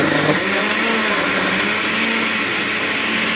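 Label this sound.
blender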